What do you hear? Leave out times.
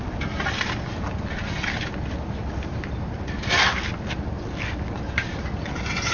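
A steel two-wheeled block cart being pushed over gritty ground, giving a string of short scrapes and knocks over a steady low rumble.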